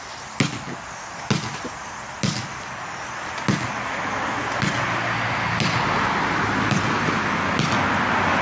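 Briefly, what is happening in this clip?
An inflated ball bouncing on concrete.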